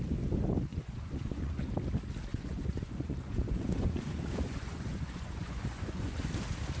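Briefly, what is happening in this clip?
Strong wind buffeting the microphone in gusts, a loud uneven low rumble, with small sea waves washing over the shore rocks beneath it.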